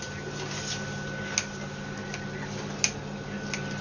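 Food scissors snipping through cooked egg noodles: about six short, sharp snips, roughly one a second, over a steady low hum.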